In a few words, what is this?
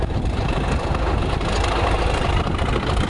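diesel locomotive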